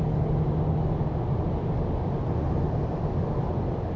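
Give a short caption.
Steady tyre and road noise from a 2023 Tesla Model Y at highway speed: a deep, even rumble with no engine note, since the car is electric.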